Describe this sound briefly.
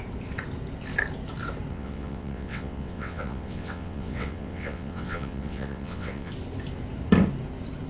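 Small clicks and taps of plastic paint cups being handled, and thick acrylic paint being stirred in a cup with a stick.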